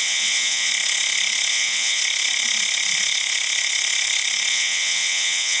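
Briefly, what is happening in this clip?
Xiaomi Mi Portable Electric Air Compressor running steadily while inflating a tyre, a loud, even mechanical buzz that does not change. The tyre is at about 33 psi, the preset at which its auto cut-off should stop it.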